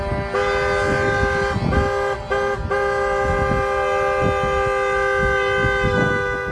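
Several vehicle horns honking together in a long, steady chord of different pitches, dipping briefly about two seconds in and cutting off abruptly near the end.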